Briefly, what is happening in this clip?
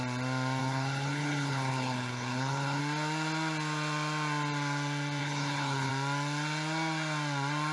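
Stihl 660 two-stroke chainsaw running at full throttle while ripping a log lengthwise on a chainsaw mill.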